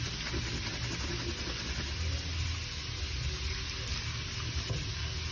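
Tap water running steadily into a sink, splashing over hands rinsing a metal chain. One sharp click about four and a half seconds in.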